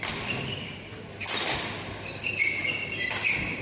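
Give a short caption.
Badminton singles rally in an indoor hall.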